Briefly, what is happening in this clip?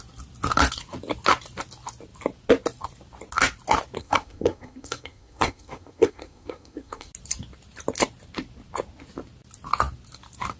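Close-miked biting and chewing of crumbly, powdery chalk.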